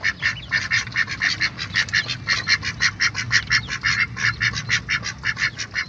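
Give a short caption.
Ducks calling.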